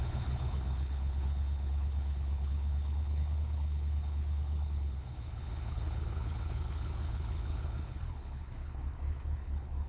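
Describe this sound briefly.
Pontiac 350 V8 running with new spark plugs and freshly reset ignition timing.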